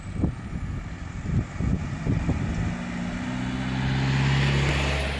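An SUV drives past close by: its engine hum and tyre noise swell to a peak about four and a half seconds in and then fade. Before it, irregular low thumps.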